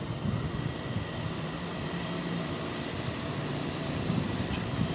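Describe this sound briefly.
DJI S1000+ octocopter's eight electric motors and propellers spinning up on the ground.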